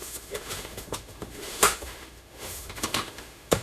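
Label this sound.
engine cover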